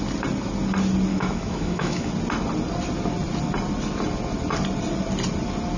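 Close-up eating sounds of a person chewing rice eaten by hand, with a series of sharp smacking clicks, about seven over five seconds, irregularly spaced.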